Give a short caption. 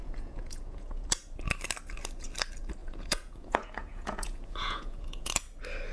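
Close-up chewing and crunching of crab: the shell of a crab leg cracks under the teeth, and the body is pulled apart and chewed, with many sharp clicks and cracks throughout.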